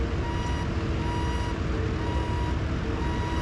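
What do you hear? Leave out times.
Heavy vehicle engines running steadily with a low rumble.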